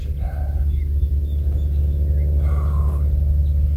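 A steady low rumble, with a few faint short sounds over it.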